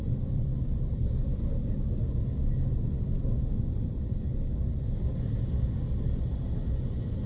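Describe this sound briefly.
Steady low rumble inside the passenger cabin of an E5 series Shinkansen running at speed through a station without stopping.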